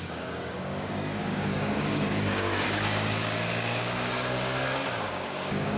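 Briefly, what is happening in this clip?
The single-cylinder 125 cc engines of a Honda SH 125 scooter and a Honda CB 125 F motorcycle running under acceleration. The engine note holds steady.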